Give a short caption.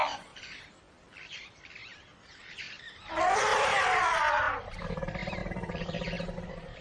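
African elephant trumpeting.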